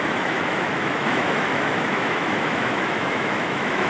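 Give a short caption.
Steady, even rushing noise with no change in level and no distinct events.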